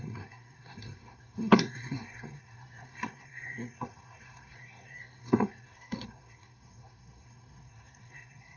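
Handling noise from a carnaúba-stalk toy guitar while its wooden tuning pegs and strings are worked: about five short knocks and clicks in the first six seconds, then quieter, with faint chirping in the background.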